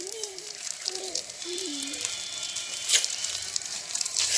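Egg batter sizzling in hot oil in a cast-iron multi-cup snack pan, with a small metal fork clicking against the cups as the pieces are turned. There is a sharper click a little after three seconds in.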